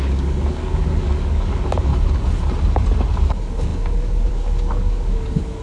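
Car rolling slowly, heard from inside the cabin: a steady low rumble of engine and tyres with a faint steady hum, and a few sharp ticks about two and three seconds in.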